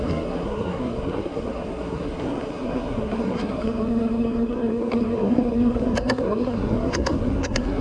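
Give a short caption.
A vehicle running at a steady pace: a continuous droning hum with low rumble, slowly wavering in pitch.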